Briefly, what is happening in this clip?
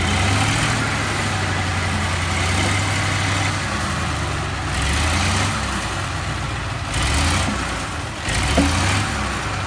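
Heavy dump truck's diesel engine idling steadily.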